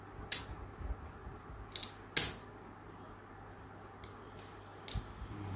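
Wire cutters snipping at a thin wire: a few sharp clicks, the loudest about two and a half seconds in. A low bump of handling comes near the end.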